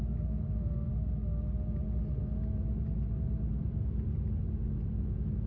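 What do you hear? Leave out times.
Cabin noise of an Embraer E190's GE CF34 turbofans and landing gear as the jet rolls along the ground just after landing: a loud, steady low rumble with an engine whine that slowly falls in pitch as the engines spool down.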